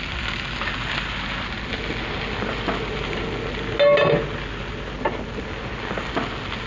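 Veal escalopes frying in a pan, a steady faint sizzle, with a brief ringing clank about three and a half seconds in.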